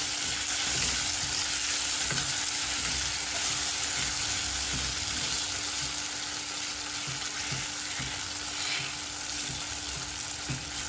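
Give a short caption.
Diced potatoes, tomatoes and onions sizzling steadily in an aluminium pan over a gas flame, stirred with a wooden spoon that knocks against the metal a few times.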